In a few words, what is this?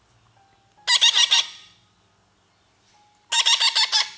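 parrot chick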